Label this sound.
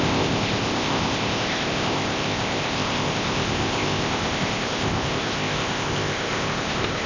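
ocean surf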